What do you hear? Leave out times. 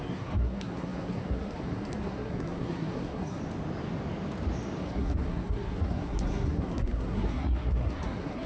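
Steady outdoor noise with irregular low rumbling gusts, typical of wind buffeting the microphone of a moving handheld camera.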